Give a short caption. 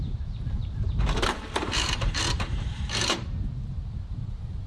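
Toy slot machine going through its spin.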